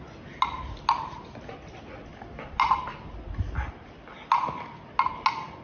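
Wooden handle castanet clacking six times at uneven intervals, each a sharp wooden click with a short ring.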